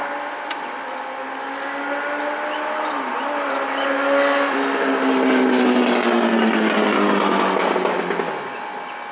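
Carpenter bee buzzing as it works its way out of a hole it has bored in a car's vinyl door panel: a low drone that slowly falls in pitch and grows louder. Over its last few seconds it comes with crackling and clicking, then it stops about eight and a half seconds in.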